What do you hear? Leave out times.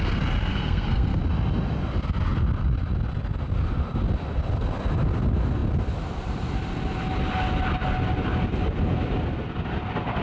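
Jet airliner engines running with a steady whine.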